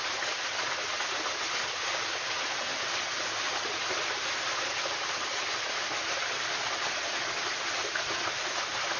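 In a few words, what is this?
stream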